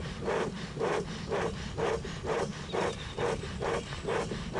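Bee smoker bellows squeezed over and over, giving a steady run of airy puffs about two a second. The air is blown through burning pine needles to get them going and build a coal bed in the smoker.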